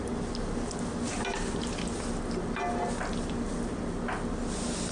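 Wooden spoon and chopsticks setting stir-fried sweet potato stems onto a ceramic plate: soft handling sounds with three light taps. The second tap, about three seconds in, gives a brief clink from the plate. A steady low hum runs underneath.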